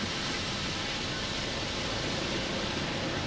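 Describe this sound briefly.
Steady road and engine noise of a car being driven, a constant low rumble with a hiss over it.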